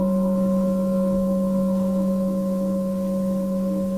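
Singing bowl struck at the start and ringing on in a low, sustained hum with higher overtones, with a softer strike about one and a half seconds in.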